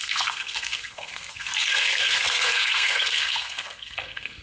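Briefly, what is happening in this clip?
Liquid egg-and-milk batter pouring from a blender jug into a cooking pot.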